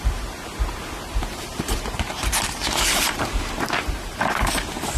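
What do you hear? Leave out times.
Printed paper cover insert being pulled out of a plastic Blu-ray case and opened flat.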